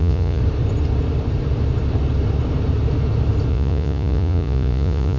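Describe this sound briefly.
Kenworth W900 semi truck's diesel engine droning steadily, heard from inside the cab while driving.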